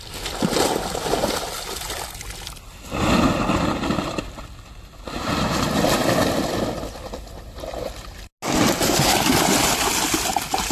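Pond water splashing and sloshing in uneven surges as fish are hauled in a net, with a sudden brief break in the sound about eight and a half seconds in.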